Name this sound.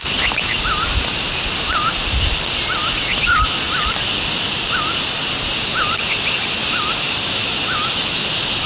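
bird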